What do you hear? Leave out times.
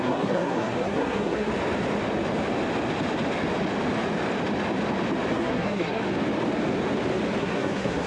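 Freight train of tank cars, covered hoppers and boxcars rolling steadily past close by: loud, continuous noise of steel wheels running on the rails.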